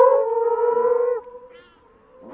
Moaning Frogs calling from burrows in the ground. Shelducks calling from nearby lake, on a calm and warm night. Recorded with a Sound Devices 702 field recorder and a modified Crown - SASS setup incorporating two Sennheiser mkh 20 microphones.
Western Australia, Australia, 3 May 2012